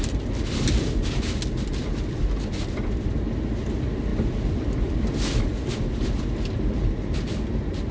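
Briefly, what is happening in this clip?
Hurricane winds battering a vehicle and driving heavy rain against its windshield, heard from inside the cab: a constant deep rumble with irregular sharp hits and gusts.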